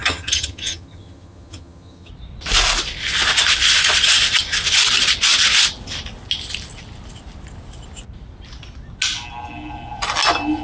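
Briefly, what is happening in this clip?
Crinkly rustling of a paper shop towel being rubbed in gloved hands, with a few sharp clicks.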